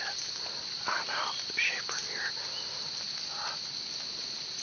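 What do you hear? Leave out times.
Steady high-pitched trilling of crickets, with scattered short, soft sounds over it.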